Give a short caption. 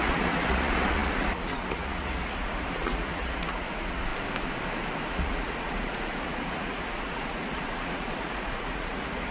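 A river rushing steadily, an even roar of flowing water.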